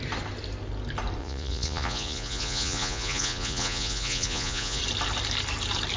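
Handheld battery milk frother whisking raw eggs in a stainless steel bowl: a steady low hum with the wet churning of the beaten eggs.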